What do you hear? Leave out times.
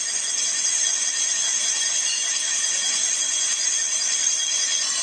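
Metal lathe turning a cast brake drum: the cutting tool gives a steady high-pitched squeal over the machine's running noise.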